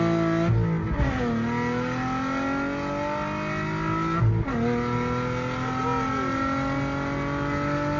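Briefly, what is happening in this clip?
Car engine heard from inside the cabin, accelerating through the gears.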